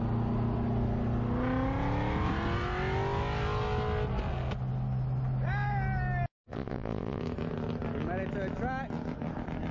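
Mazda RX-7's 13B rotary engine heard from inside the cabin, running steadily and then accelerating, its pitch rising for about three seconds before dropping back as it shifts. A brief shout comes near the end of the pull. The sound then cuts off abruptly to another engine running steadily, with voices.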